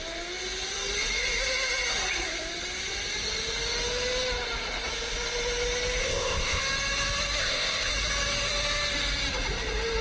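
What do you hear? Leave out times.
OTL Storm electric go-kart's motor whining, its pitch rising and falling with speed.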